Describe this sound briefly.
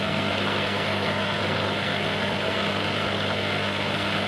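Steady mechanical hum with a hiss, from running aquarium equipment such as a filter or air pump.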